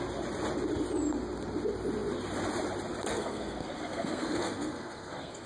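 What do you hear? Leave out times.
Pigeons cooing in repeated low, warbling phrases, with a few sharp claps or clicks.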